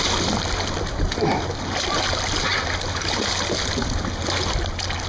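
Choppy water lapping and splashing against a kayak hull, with scattered small splashes and one sharp knock about three and a half seconds in.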